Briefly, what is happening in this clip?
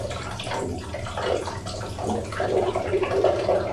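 Water from the floor above running down through bathroom pipework: a few faint drips.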